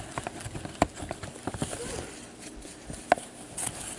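Cards handled by gloved hands: scattered soft clicks and taps, with a sharper click about a second in and a louder one a little after three seconds.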